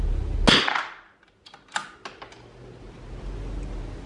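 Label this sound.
rifle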